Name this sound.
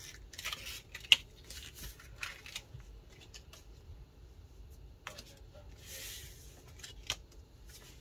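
foil wrapper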